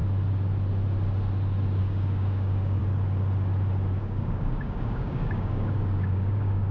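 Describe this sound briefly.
Kia Stinger GT's 3.3 T-GDI twin-turbo V6 with the optional Bastuck exhaust, heard from inside the cabin while cruising steadily at about 115 km/h. A low exhaust drone comes and goes over steady tyre and wind noise.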